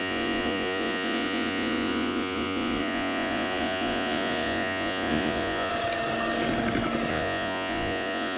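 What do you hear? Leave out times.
Electric hand mixer beating cake batter. There are a few faint clicks.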